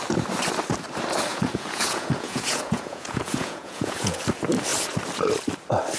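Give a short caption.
Footsteps through dry grass, with an uneven run of crunches and crackles as stalks break and brush against trouser legs.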